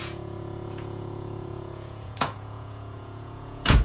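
Electric vacuum compressor of an electric-converted Jaguar XJ6 running with a steady hum. Two sharp knocks cut across it, one about two and a half seconds in and a louder one near the end.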